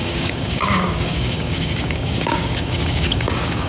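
Pickleball paddles striking a plastic pickleball in a rally: three sharp pocks, about a second in, midway, and near the end. A steady high insect chirring runs underneath.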